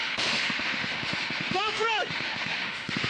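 Gunfire in a close firefight, shots cracking in quick strings, with men shouting over it.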